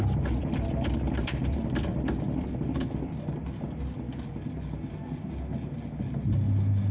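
Top-load washing machine's electric motor running with a steady low hum, cutting out about half a second in; the drive then coasts down with a loose rumble and a run of sharp clicks and rattles. Near the end the motor starts again with a sudden thump, and the hum returns.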